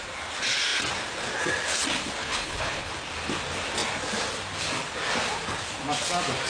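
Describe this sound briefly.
Grappling on gym mats: irregular scuffs and thuds of bodies moving.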